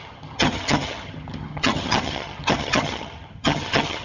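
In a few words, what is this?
pistol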